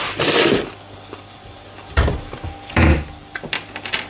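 Kitchen handling noises: a brief rustling swish, then two dull thumps about a second apart, the second the loudest.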